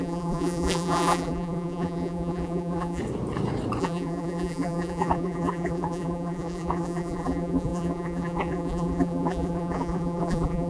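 Bernese mountain dog chewing on a tennis ball, with scattered small crunches and clicks of teeth on the ball and its torn felt.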